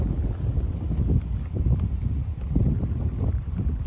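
Wind buffeting the microphone: a loud, uneven low rumble that rises and falls in gusts.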